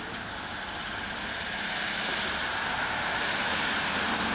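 Road traffic passing close by on a multi-lane street: a steady rush of tyres and engines that grows louder toward the end as vehicles approach.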